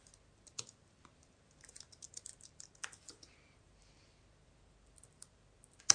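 Typing on a slim, low-profile computer keyboard: a single tap about half a second in, a quick run of light keystrokes between one and a half and three seconds in, and one sharper keystroke near the end.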